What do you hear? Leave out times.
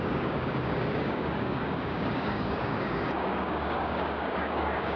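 Steady rush of city road traffic noise.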